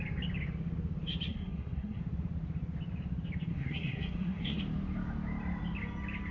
本福村, Hsiao Liouciou Island - Birds singing and Chicken sounds
Birds singing, Chicken sounds
Zoom H2n MS+XY
Pingtung County, Taiwan